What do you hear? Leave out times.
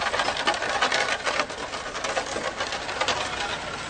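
Ox cart rolling past, drawn by a pair of oxen: a dense, rapid clatter from its spoked wheels and the animals' hooves on the road.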